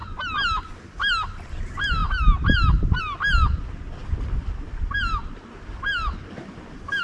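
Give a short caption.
Birds calling.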